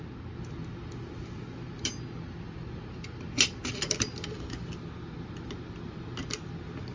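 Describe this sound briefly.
Small metal clicks and clinks of machine screws and a screwdriver tip against a metal bracket on a robot chassis as the screws are started.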